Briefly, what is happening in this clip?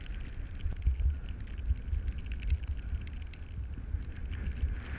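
Road bike running fast on asphalt, heard from a handlebar-level action camera: steady tyre hiss and drivetrain noise over a low wind rumble on the microphone.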